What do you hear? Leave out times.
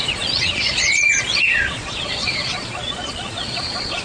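Several birds chirping and singing, a busy mix of short tweets.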